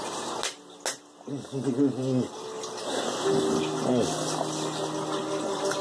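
Two sharp finger snaps about half a second apart, then a man humming in short phrases.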